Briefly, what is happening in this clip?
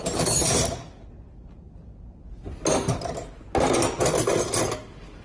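Metal spanners and sockets clattering and clinking as a hand rummages through a plastic box of tools, in two bouts.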